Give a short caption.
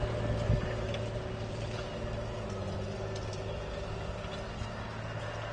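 John Deere 8530 tractor's six-cylinder diesel engine running steadily under load while pulling a harrow across the field, its pitch dipping slightly as it passes.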